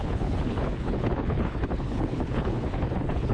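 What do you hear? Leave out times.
Aluminium fishing boat running at speed: wind buffets the microphone over the steady drone of the Yamaha outboard and the rush and slap of water along the hull.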